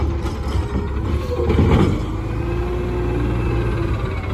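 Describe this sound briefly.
Natural-gas garbage truck with an automated side-loader arm, engine running as the arm sets an emptied cart down.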